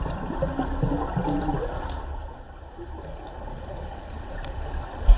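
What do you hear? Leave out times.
Scuba diver breathing through a regulator underwater.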